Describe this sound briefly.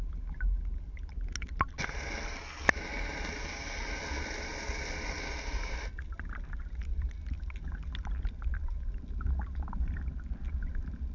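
Underwater water noise picked up by a GoPro Hero 3 through its waterproof housing: a steady low rumble with scattered clicks and knocks.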